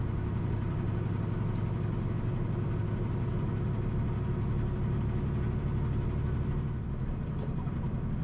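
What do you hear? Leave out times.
Semi-truck's diesel engine running steadily while cruising, heard from inside the cab as a constant low drone.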